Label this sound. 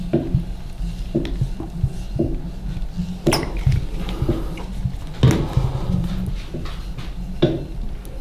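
squeeze bottle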